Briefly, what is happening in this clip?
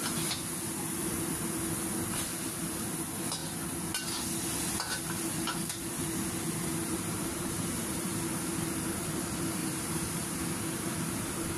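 Chicken thighs sizzling in chili paste in a wok while a metal spatula stirs and turns them.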